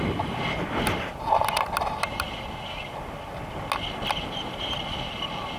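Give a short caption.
Airflow rushing over an action camera's microphone during a tandem paraglider flight, swelling and easing.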